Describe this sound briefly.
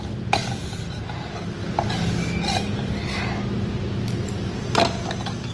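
Metal fork and spoon scraping and clinking against a bowl, a scatter of sharp scrapes and clicks as the last of the food is scooped out.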